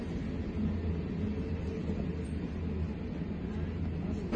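Trolza-5275.06 "Optima" trolleybus on the move, heard from inside the passenger cabin: a steady low rumble of running noise, with a short knock near the end.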